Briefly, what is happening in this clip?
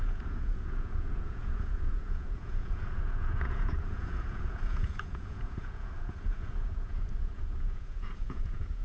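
Wind rushing over the microphone with a steady low rumble, and the hiss and scrape of a rider sliding and turning through snow, with a few brief harder scrapes.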